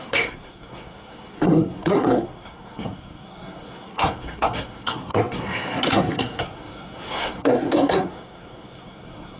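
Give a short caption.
Metal hand tools clinking and clanking in irregular sharp knocks: a socket wrench and a large adjustable spanner being taken off the crankshaft nut and cush drive rotor and laid down on the bench.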